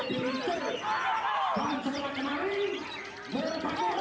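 White-rumped shama singing a quick, varied run of sliding whistles and chirps, mixed with other songbirds and people's voices.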